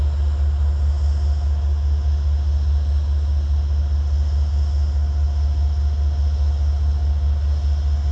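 Amtrak GE Genesis P32AC-DM diesel locomotive standing and running steadily: a loud, even, deep engine rumble with a faint steady whine above it.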